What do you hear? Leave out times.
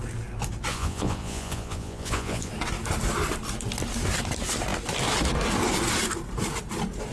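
Trading-card box and pack being handled and opened: scattered plastic crinkling, scraping and tearing of the wrapper.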